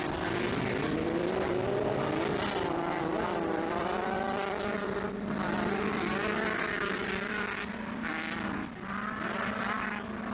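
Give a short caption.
Several autocross race cars' engines revving at high revs, their pitches rising and falling and overlapping as the cars accelerate, shift and pass around the dirt track.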